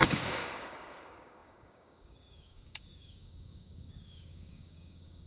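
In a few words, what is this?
revolver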